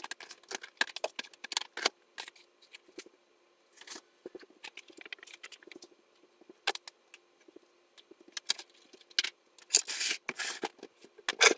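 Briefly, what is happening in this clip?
Clicks, clatter and rustling of items being handled and put away while tidying a sewing room.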